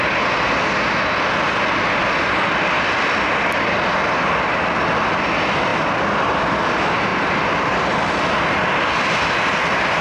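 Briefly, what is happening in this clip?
Boeing 737-800's CFM56-7B turbofan jet engines running at a loud, steady level, an even rush of jet noise with a faint high whine above it.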